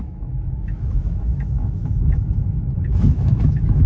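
Low road and tyre noise inside the cabin of a Tesla electric car rolling slowly through town, with no engine sound. It grows a little louder near the end.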